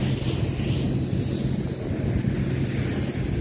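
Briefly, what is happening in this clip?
Self-service car wash high-pressure wand spraying water onto a minivan's body, a dense steady hiss.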